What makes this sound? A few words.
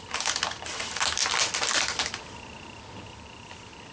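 candy wrapper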